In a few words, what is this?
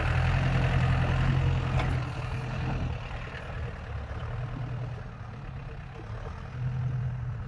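diesel engine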